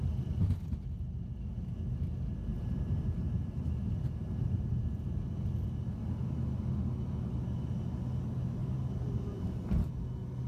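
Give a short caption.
Cabin noise of an Embraer ERJ 145 at full takeoff power: its rear-mounted Rolls-Royce AE 3007 turbofans and the airflow make a steady low rumble.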